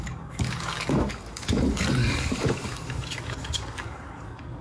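Plastic 1/16-scale RC trucks being handled on a bench: a series of knocks and rattles as a truck is lifted and set back down, the loudest just before two seconds in.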